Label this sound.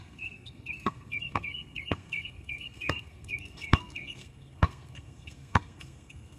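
basketball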